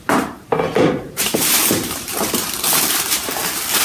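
Tissue paper rustling and crinkling as it is pulled apart by hand, with a sharp knock from handling the box about a second in.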